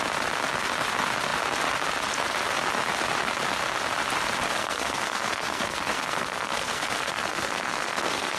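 Steady rain falling on the surface of a shallow, stony river and its grassy banks, an even hiss of countless drops with no let-up.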